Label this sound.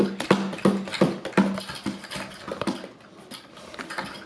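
clicks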